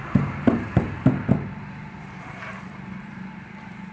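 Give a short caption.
Rapid knocking on plastic roof-tile moulds filled with wet concrete, tapped to settle the mix and bring the slurry to the surface.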